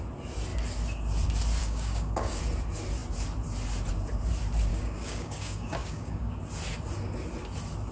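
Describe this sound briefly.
Hands kneading soft yeast dough on a floured countertop: faint, irregular rubbing and pressing, with light taps and a few sharper knocks as the dough is pushed and turned against the counter.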